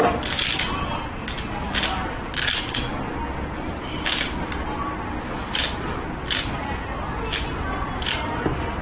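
Kitchen knife slicing through a bunch of parsley held in the hand, each cut through the stems giving a crisp snip, about a dozen at uneven intervals.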